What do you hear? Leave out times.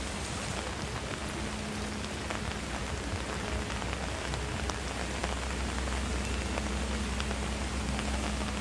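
Rain falling steadily, a dense even hiss, over a constant low hum.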